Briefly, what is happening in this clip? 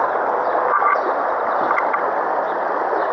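Shallow river running steadily over a gravel riffle.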